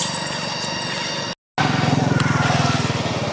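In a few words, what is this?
vehicle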